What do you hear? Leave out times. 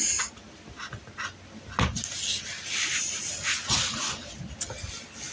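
Paintbrush stroking acrylic paint onto the picture: soft scratchy brushing in several separate swipes, with a few sharp light clicks in between.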